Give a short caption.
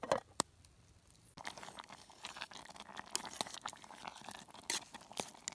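A spoon clinks and taps several times against a metal camp pot.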